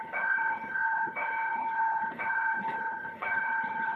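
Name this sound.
crossing bell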